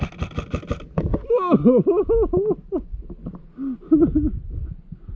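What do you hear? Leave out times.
Airsoft rifle fire.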